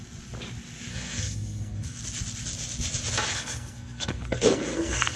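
Granular floor absorbent poured from a bucket onto a concrete floor and scuffed over a fluid spill with a shoe, giving a gritty, hissing pour and scraping that swells twice.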